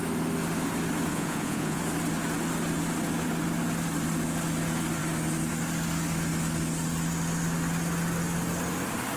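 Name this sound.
combine harvester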